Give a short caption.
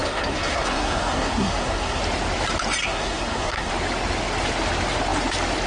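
Shallow stream running over rocks, with scattered sharp clicks and snaps of a cleaver cutting a cabbage head and leaves breaking off.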